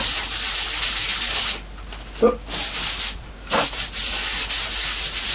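Wad of kitchen towel rubbing red ochre pigment onto glossy photo paper in quick back-and-forth scrubbing strokes, coating the sheet so it works as a carbon-paper-style transfer sheet. The strokes pause briefly twice, and a single short sharp sound comes about two seconds in.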